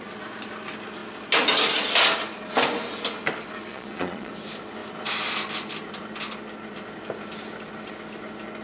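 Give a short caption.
Metal baking pan clattering against the rack and door of a Black+Decker toaster oven as it is loaded and the door shut. A steady hum follows.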